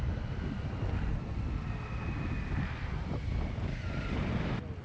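Steady low rumble of a moving vehicle with wind buffeting the microphone; the sound changes abruptly near the end.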